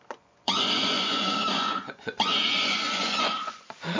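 Scary Maze Game jump-scare scream blaring from laptop speakers: a sudden, loud, harsh scream about a second in, with a brief break in the middle, after a mouse click or two.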